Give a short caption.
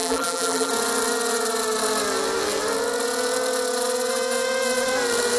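FPV quadcopter's electric motors and propellers whining in flight, heard close from the onboard camera.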